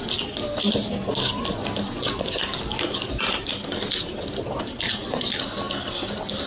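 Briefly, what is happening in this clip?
Close-up eating sounds: fingers mixing rice with fish and curry on a plate, and chewing, with irregular small wet clicks and smacks.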